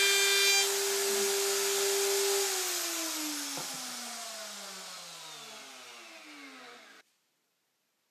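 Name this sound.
router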